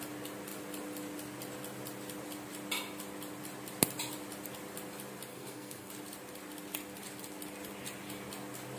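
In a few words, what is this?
ticking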